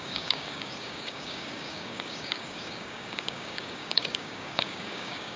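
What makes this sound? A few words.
brush rustling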